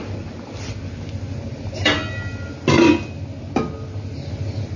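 Metal cookware clanking on a stove. A ringing clink comes about two seconds in, a louder clank about a second later, then a small click.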